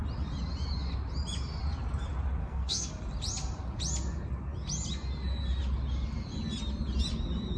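Birds calling in the trees: a run of four sharp, high chirps about half a second apart in the middle, with thinner high calls before and after. A steady low rumble lies underneath.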